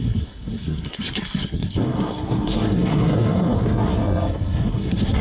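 Wind buffeting the microphone: a low, rushing rumble that comes in about one and a half seconds in and grows louder, after a quieter start with a few faint ticks.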